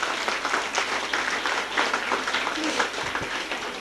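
Audience applauding, faint clapping from many hands that thins out and fades near the end.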